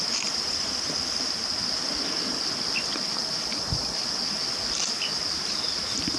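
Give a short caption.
A steady, high-pitched insect drone, with a few brief rustles and snaps of grass and twigs as a southern tamandua forages through the vegetation.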